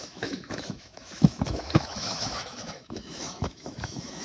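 Handling noise: rustling and rubbing as toys and the camera are moved about over a foam play mat, with a few light knocks of plastic, the sharpest about a second and a half and two seconds in.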